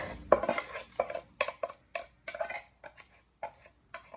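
Wooden spoon scraping and knocking washed rice out of a metal pot into a frying pan: a run of short scrapes and taps, about three a second, growing fainter.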